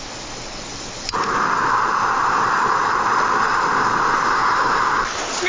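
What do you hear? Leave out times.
Steady rushing water of a small rocky creek.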